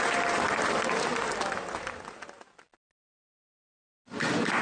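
Applause of many hands clapping, fading out over about two and a half seconds into dead silence; a similar noisy sound comes back in just before the end.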